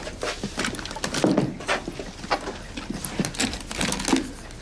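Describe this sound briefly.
Objects being set down and handled on a table: a scattered series of light knocks and clicks.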